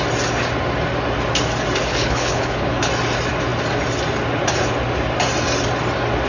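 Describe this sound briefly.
Metal spoon stirring soup in a stainless steel pot, with a few light clinks against the pot, over a steady hiss and low hum.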